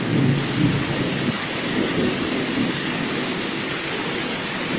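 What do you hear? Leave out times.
Distant thunder.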